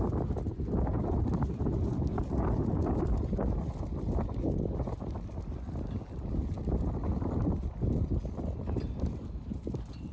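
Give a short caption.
Horse's hoofbeats at an extended trot on a dirt arena, an irregular run of dull knocks.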